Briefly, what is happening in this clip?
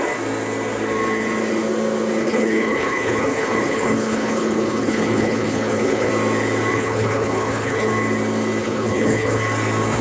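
1978 Kirby Classic III upright vacuum cleaner, fitted with a Lexan fan and a four-row brush roll, switched on and running steadily while it is pushed over a rug.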